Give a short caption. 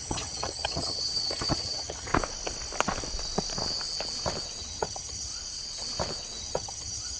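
Steady high chirring of night insects such as crickets, with footsteps and scuffs on rough ground and vegetation as someone walks.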